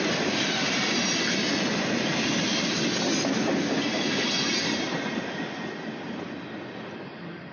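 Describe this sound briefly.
Freight train of open-top hopper cars rolling past close by: a steady rumble of steel wheels, with repeated clacking over the rail joints and a couple of brief high wheel squeals.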